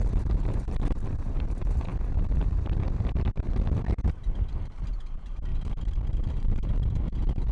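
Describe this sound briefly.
Wind buffeting the microphone: a loud, uneven low rumble and rush, with no steady engine tone in it.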